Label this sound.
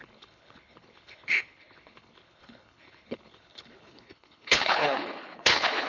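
shotgun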